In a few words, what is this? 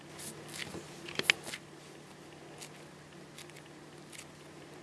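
squishy toy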